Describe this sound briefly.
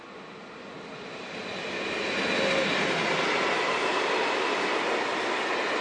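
Short freight train hauled by an ÖBB Class 1144 electric locomotive passing at speed.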